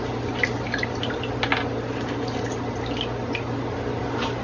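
Orange half squeezed by hand, juice dripping in small, irregular drips and crackles over a steady low background hum.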